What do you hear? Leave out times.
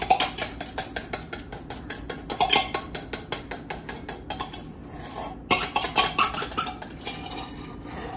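Metal spoon scraping and clinking rapidly against the inside of a tin can, digging out thick condensed tomato soup.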